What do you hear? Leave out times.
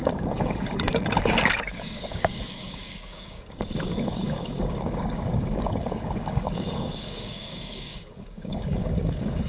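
Scuba diver breathing through a demand regulator underwater. Short hissing inhalations alternate with longer rumbling, bubbling exhalations, about five breaths in all at a slow, even pace.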